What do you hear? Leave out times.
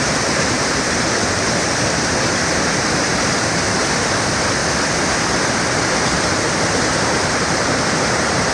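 Mountain creek rushing steadily over rocks and spilling down a small cascade.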